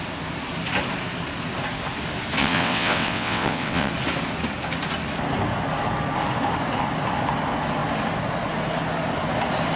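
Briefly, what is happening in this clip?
Liebherr R974B crawler excavator running steadily under load as it works rocky spoil.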